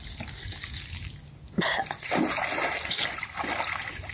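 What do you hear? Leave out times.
A dog wading and splashing through a shallow, rippling river, with the water trickling.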